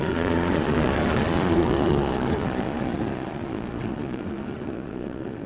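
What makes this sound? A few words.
armored vehicle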